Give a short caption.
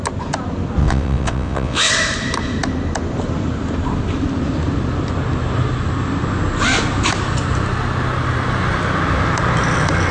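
Steady low outdoor background rumble, like distant traffic.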